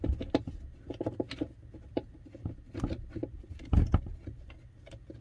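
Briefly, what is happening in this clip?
Irregular light clicks and taps as a long screw is turned out by hand from the plastic flush-valve housing of a Dometic Sealand RV toilet.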